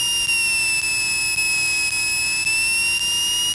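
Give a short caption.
Steady high-pitched electrical whine on the Cessna 152's headset intercom audio, slowly rising and falling in pitch.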